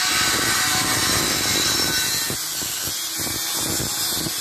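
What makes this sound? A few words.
angle grinder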